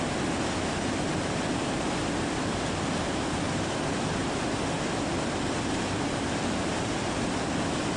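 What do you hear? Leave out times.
Whitewater of a mountain river rushing over boulders: a steady, full rush of water.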